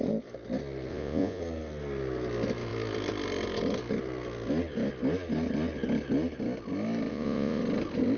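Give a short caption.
A quiet stretch with a few faint short chirps.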